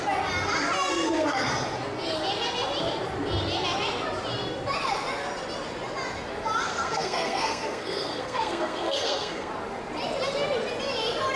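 Several children's voices talking and calling out, overlapping one another, with no clear words.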